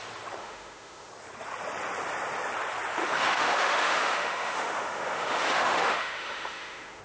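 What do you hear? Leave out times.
Ocean waves breaking on a beach. The surf rises and falls in about four swells.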